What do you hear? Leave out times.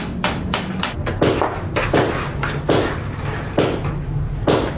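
Hand hammer striking repeatedly on a building site.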